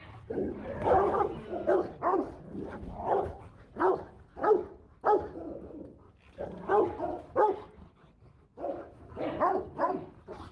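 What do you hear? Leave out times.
Rottweiler barking repeatedly in quick runs of short barks, with brief pauses between runs.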